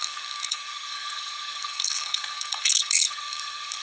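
Fast-forwarded handling noise from reassembling a rack router's chassis and internals: high-pitched clicks and scratchy rustles, loudest in a double burst of scraping about three seconds in, over a thin steady whine.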